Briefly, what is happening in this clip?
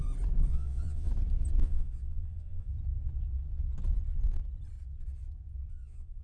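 Low, steady rumble of a 4x4 driving slowly over a snowy dirt track, heard from inside the cabin, with scattered knocks and clicks and a few short squeaks from the bouncing vehicle.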